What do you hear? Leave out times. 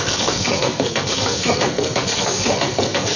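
YFM-013 automatic spring-lock slider and spring assembly machine running.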